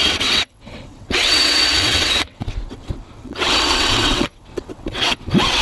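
Cordless drill running in four short runs of about a second each, driving black drywall screws through the aluminium curtain track into the van's metal window frame. The motor makes a steady whine, with quiet gaps between runs as the drill is moved along the rail.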